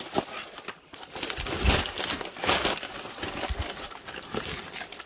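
Crushed cardboard shipping box and its clear plastic packing tape crinkling and crackling as hands rummage in the torn box, with louder crackles about one and a half and two and a half seconds in.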